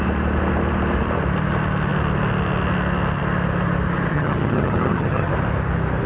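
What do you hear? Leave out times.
Motorcycle engine running steadily while riding, with wind noise on the microphone.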